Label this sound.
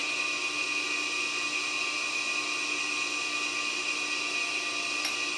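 milling machine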